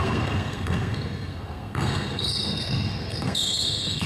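Basketball dribbled on a hardwood gym floor, a bounce roughly every second, with sneakers squeaking on the floor in the second half.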